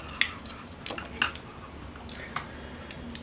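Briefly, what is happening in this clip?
Scattered small clicks and taps of the hard plastic parts of a Takara Masterpiece MP-25 Tracks transforming robot figure being turned and fitted by hand.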